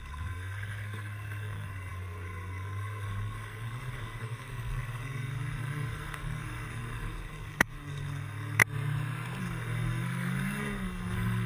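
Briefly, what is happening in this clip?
Snowmobile engine running under way, heard from the rider's seat, its pitch rising and falling smoothly as the throttle changes. A dozen or so sharp clicks or knocks come at irregular intervals.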